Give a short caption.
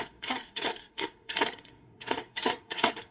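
Thread being wound by hand onto a sewing-machine bobbin.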